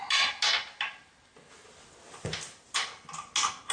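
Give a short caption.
Irregular metallic clicks, clinks and scrapes of hand tools working engine mounting bolts into a garden tractor's frame, with rustling as the worker shifts.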